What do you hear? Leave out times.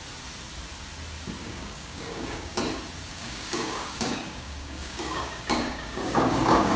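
Vegetables and sauce sizzling in a large metal pan over a gas flame.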